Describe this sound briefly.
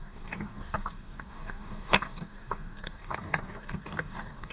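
Small waves slapping and lapping against a sea kayak's hull, with irregular sharp splashes and drips from paddle blades dipping in the water.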